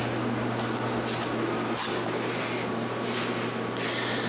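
Room tone: a steady low hum under hiss, with a soft click at the start and another about two seconds in.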